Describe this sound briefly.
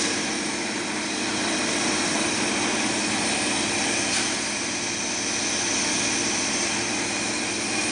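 A 40 barg high-pressure piston air compressor package, with its electric motor, reciprocating pump and cooler fan, running steadily on a test run. It makes a loud, even mechanical noise.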